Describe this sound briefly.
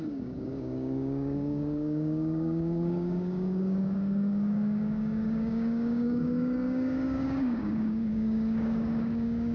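Honda CBR600RR's inline-four engine running steadily at low revs.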